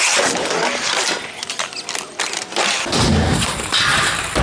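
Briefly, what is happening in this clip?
Skateboard wheels rolling on concrete, mixed with the clatter and smacks of the board hitting ramps and the ground.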